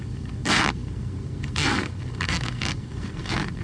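Clear plastic poly bag crinkling and rustling in several short bursts as hands pull it open and slide the T-shirt out, over a faint steady low hum.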